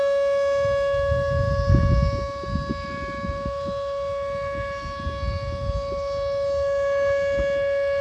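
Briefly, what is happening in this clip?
A Whelen Vortex R4 outdoor warning siren sounds a steady, unwavering full-alert tone, the tornado warning signal.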